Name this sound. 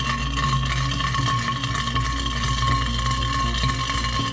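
chemical reaction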